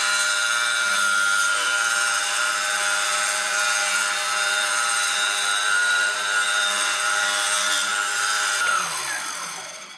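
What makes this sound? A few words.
table saw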